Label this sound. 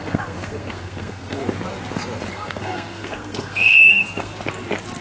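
whistle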